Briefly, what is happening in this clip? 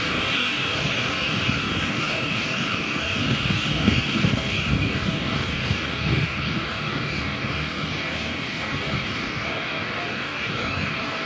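Airbus A320 jet engines running at idle.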